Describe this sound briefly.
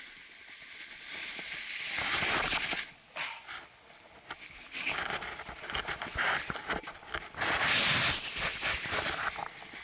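Snowboard sliding down groomed snow, a steady hiss of the board scraping the surface with the rush of air past the camera.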